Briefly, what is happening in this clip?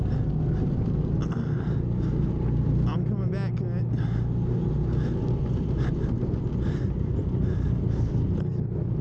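Go-kart's small engine running steadily, heard from the driver's seat, with bursts of voices and laughter over it.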